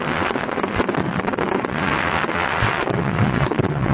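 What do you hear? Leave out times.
Fireworks display at full pace: aerial shells bursting in rapid, overlapping bangs over a continuous crackle.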